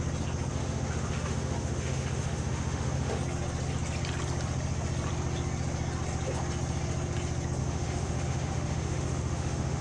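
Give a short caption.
Steady low mechanical hum of a boat's running machinery, with a thin high whine above it and faint scattered clicks.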